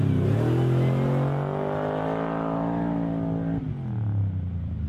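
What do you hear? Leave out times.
Nissan Patrol 2.8-litre turbodiesel engine revving under load as the 4x4 drives through wet sand and mud.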